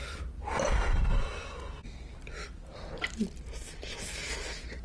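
A man's loud, breathy exhale with a falling groan about a second in, then quieter breaths: his reaction to the burn of very spicy ramen.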